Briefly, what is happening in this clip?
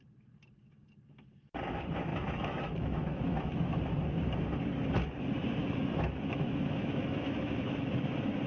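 Loud, steady rush of airflow and tow-plane engine noise heard from inside a glider under aerotow.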